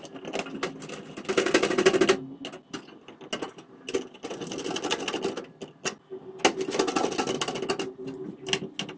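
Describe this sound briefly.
Irregular clicks, taps and rustling from hands handling computer parts in a steel PC case as the motherboard, cables and a 3.5-inch hard drive are fitted.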